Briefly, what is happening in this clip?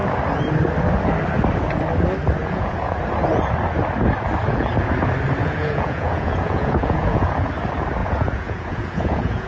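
Tuned MK7 Volkswagen Golf R's turbocharged 2.0-litre four-cylinder, fitted with an aftermarket turbo, revving up and down repeatedly as it accelerates between the cones of an autocross course.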